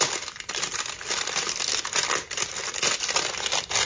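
Crinkly packaging rustling and crackling as it is handled, with three sharper crackles.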